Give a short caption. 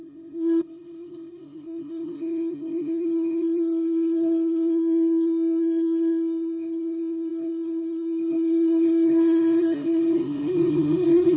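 A warning siren sounding one steady held tone with overtones, slowly swelling louder and softer.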